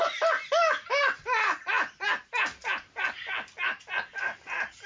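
A man laughing hard: a long unbroken run of loud 'ha' bursts, about three or four a second, high-pitched at first and settling lower after a couple of seconds.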